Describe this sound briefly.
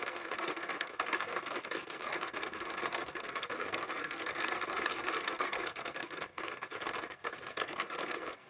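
A Sherline benchtop milling machine's spindle motor spins up with a steady whine while a twist drill bores into an aluminium block.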